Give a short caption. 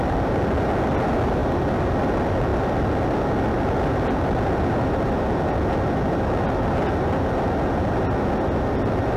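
Steady rush of airflow over the onboard camera of an electric FPV flying wing in flight, with its brushless motor and propeller giving a faint steady whine underneath.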